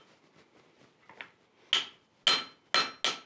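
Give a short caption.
Hand hammer striking a red-hot 3/8-inch steel strap on the anvil as it is bent into a U-shaped hardy shank.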